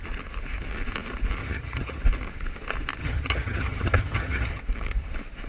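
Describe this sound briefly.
Rapid, irregular thumping and rubbing of an action camera jolting on the back of a running husky-shepherd mix, with paws scuffing over desert gravel and wind on the microphone.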